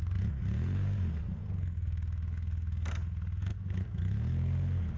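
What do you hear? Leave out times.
Polaris Sportsman 700 EFI ATV engine pulling slowly up an icy, snow-covered grade in low gear and two-wheel drive. It revs up and drops back several times as the studded rear tires struggle for grip, with scattered clicks and clatter.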